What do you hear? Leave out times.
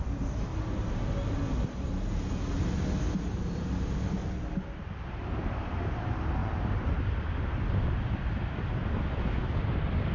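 Car driving through city traffic: a steady rumble of road and engine noise, with some wind on the microphone.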